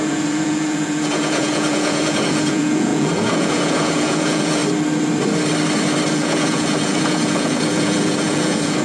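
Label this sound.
lathe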